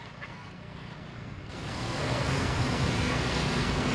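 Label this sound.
snowmobile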